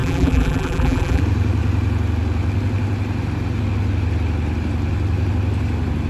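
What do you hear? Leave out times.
SRT Hitachi diesel-electric locomotive 4511 pulling a long passenger train away from a station, its diesel engine running loudly with a deep, steady drone as it comes up and passes.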